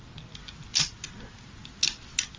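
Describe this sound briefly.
Transport piano-keys of a Technics RS-D200 cassette deck's tape mechanism being pressed, giving a handful of sharp mechanical clicks.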